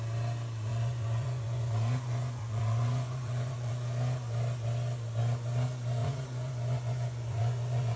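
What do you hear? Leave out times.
Toyota Hilux off-road truck's engine running loudly at a steady pitch.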